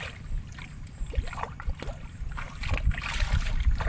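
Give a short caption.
Hands groping and digging in wet mud and shallow water: irregular squelches, small splashes and sloshes.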